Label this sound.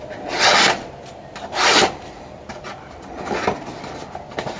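knife cutting paper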